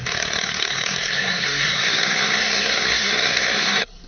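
A motor-driven machine running steadily at one speed, starting suddenly just after the start and cut off abruptly at the end.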